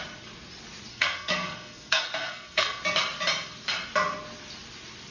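Metal utensil knocking and scraping against a frying pan about ten times in quick succession, each stroke ringing briefly, over a faint steady sizzle of food frying in the pan.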